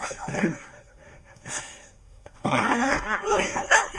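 A small dog's vocal noises, shaken into quick pulses as its belly fat is jiggled by hand, making a tauntaun-like sound. There is one stretch at the start, a short burst in the middle, and a longer, choppier stretch from about two and a half seconds in.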